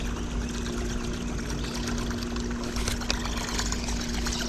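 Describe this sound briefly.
Water trickling and lapping around a jon boat, with a steady low hum running underneath.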